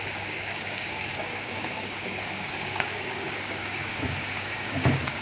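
Sliced onions sizzling steadily in hot oil in a karahi, with a faint tick about three seconds in and a short knock of the wooden spatula against the pan near the end.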